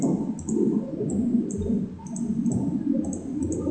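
Computer mouse clicking, about a dozen light clicks at uneven spacing, as hi-hat steps are entered one by one into a software drum machine's step sequencer.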